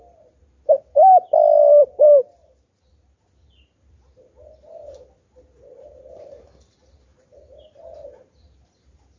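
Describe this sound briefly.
Spotted dove cooing.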